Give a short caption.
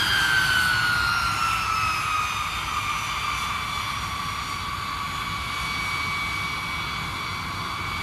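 B-52H's eight TF33 turbofan engines spooling up.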